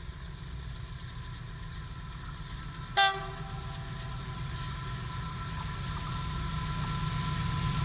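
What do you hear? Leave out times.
Diesel locomotive approaching, its low engine rumble growing steadily louder.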